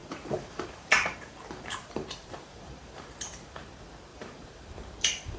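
A few scattered light clicks and taps as chopsticks are laid on a plastic plate and a drinking glass is picked up, with soft chewing sounds between. The sharpest click comes just under a second in, and another about five seconds in as the glass reaches the mouth.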